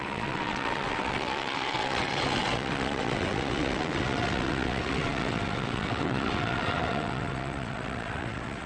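A steady, engine-like mechanical rumble that swells about one and a half seconds in and slowly fades, with one short knock about six seconds in.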